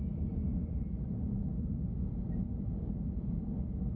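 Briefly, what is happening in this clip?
Shinkansen bullet train running at speed, heard from inside the passenger cabin as a steady, loud low rumble.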